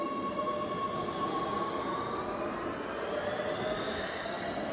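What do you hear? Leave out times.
Oslo metro MX3000 train pulling out and accelerating: its electric traction drive whines in several tones that rise in pitch over the rumble of wheels on rail. The sound slowly fades as the train heads into the tunnel.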